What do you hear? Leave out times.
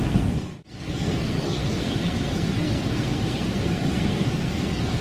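Outdoor ambience.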